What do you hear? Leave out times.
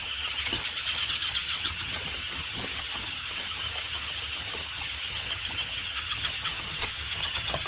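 Steady high-pitched chorus of night insects, a continuous hissing buzz with a fast, fine pulse, broken by a few sharp clicks.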